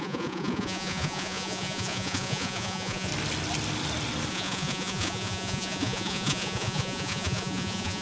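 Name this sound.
fountain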